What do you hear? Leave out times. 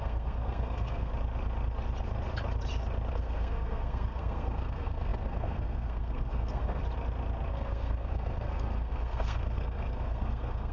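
Steady low rumble of the fishing boat's engine, with a few faint clicks.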